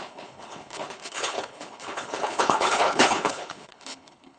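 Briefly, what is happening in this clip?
Scattered clinks and knocks of small hard objects being handled.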